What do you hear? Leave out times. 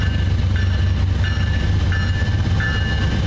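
Norfolk Southern freight train passing close by: the lead diesel locomotives' engines drone low and steady as they go by.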